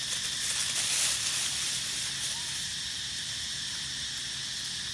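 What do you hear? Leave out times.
Steady outdoor forest ambience, a constant high-pitched hiss.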